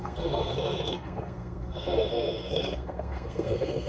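Gulping water from a plastic water bottle close to the microphone: three swallows, each under a second, about a second and a half apart.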